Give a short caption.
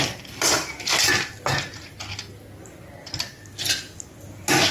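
A steel spoon scooping soaked moong dal out of a steel bowl into a steel mixer-grinder jar: short, irregular scrapes and clinks of metal on metal, about a dozen spread out with pauses between.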